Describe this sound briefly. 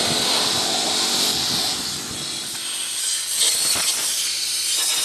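Pressure washer spraying a cylinder head.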